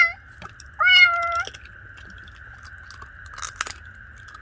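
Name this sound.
cat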